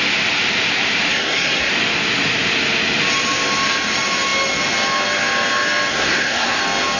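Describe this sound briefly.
DKP6 double-blade circular sawmill sawing lengthwise through a log. The saw noise is loud and steady, with a high whine whose pitch shifts a few times as cuts change.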